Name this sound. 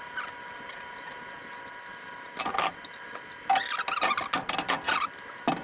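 scooter parts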